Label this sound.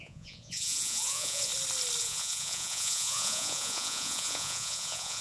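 frying fish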